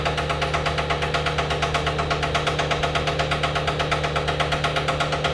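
Vacuum pump on a neon-tube processing manifold running steadily, with a fast, even pulse over a low hum.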